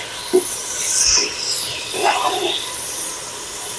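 Whole spices frying in hot oil with a steady hiss, while a metal spatula scrapes and rubs against the aluminium pot in a few short strokes.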